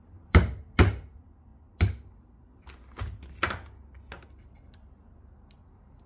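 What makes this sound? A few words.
hammer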